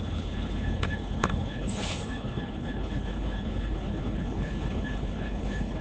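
Class 66 diesel-electric freight locomotive passing slowly, its two-stroke V12 engine giving a steady low rumble. A thin, steady high squeal from the wheels sits over it, and there are a couple of sharp clicks about half a second in.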